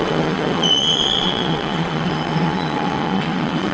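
Pullman-Standard R46 subway train slowing to a stop at a station platform, with a steady rumble of wheels and motors. A brief high squeal rises out of it about a second in as the train brakes.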